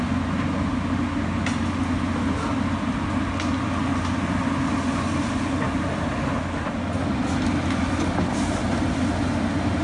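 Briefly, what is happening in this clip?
John Deere tracked excavator's diesel engine running steadily with a low drone while the machine works, with a few sharp snaps as branches break.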